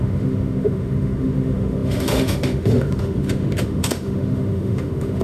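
Clear plastic dome lids pressed and snapped onto plastic drink cups: crinkling plastic and sharp clicks, loudest about two and a half seconds in, with more near the end, over a steady low hum.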